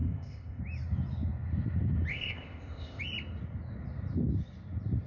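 Cockatiel giving short whistled calls that rise and fall in pitch: a faint one about a second in, then two louder ones about a second apart near the middle. A low steady rumble runs underneath.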